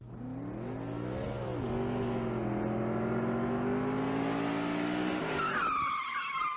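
Car engine revving up with the pitch rising, then tyres screeching for about a second and a half near the end.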